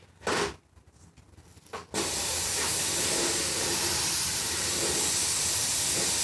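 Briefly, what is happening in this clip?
Airless paint sprayer spraying.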